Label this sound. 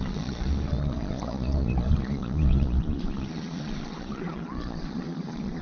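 wind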